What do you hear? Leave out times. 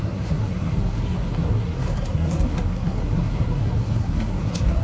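Steady low rumble of a moving car.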